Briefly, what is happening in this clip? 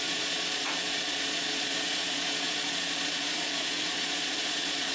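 Table saw running steadily while its blade cuts through a sheet of plywood pushed along on the sliding table.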